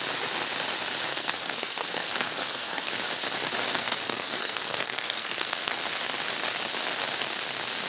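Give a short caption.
Steady rushing noise of flood water flowing fast, heard in three separate shots. It is loudest in the long middle stretch and dips briefly at each change of shot.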